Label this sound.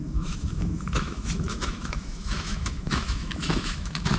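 footsteps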